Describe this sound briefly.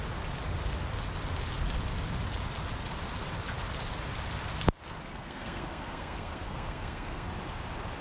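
Heavy rain pouring down in a steady hiss.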